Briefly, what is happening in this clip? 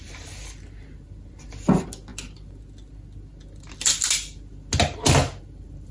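Rustling as red hookup wire is pulled off its reel.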